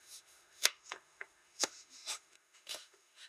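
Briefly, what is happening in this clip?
Kitchen knife chopping peeled snake fruit on a wooden cutting board: an irregular run of sharp knocks of the blade striking the board, with lighter cuts in between.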